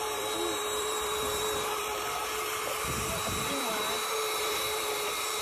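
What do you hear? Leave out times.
Mini cordless handheld vacuum cleaner running steadily: a constant motor whine over a rush of air as its narrow nozzle sucks up crumbs from a desktop.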